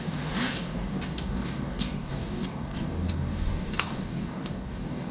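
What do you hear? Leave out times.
Metal chopsticks clicking against each other and tapping the plate as food is picked up: irregular light clicks, a dozen or so, over a steady low hum.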